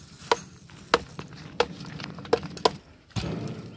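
A series of about five sharp knocks, roughly two-thirds of a second apart, each with a short hollow ring, followed about three and a half seconds in by a brief stretch of rougher scraping noise.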